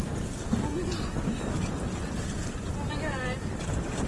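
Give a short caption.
Steady wind buffeting the microphone on an open boat, a dense low rumble throughout, with faint bits of a voice now and then.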